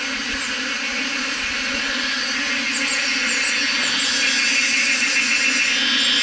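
Honeybee swarm buzzing: a steady, dense hum of many bees, growing slightly louder toward the end.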